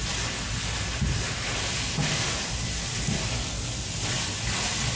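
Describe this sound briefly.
Chicken pieces sizzling as they fry in a pan, stirred with a spatula that knocks and scrapes against the pan now and then.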